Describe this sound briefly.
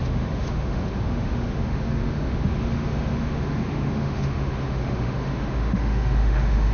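Street traffic noise: a steady low car engine hum.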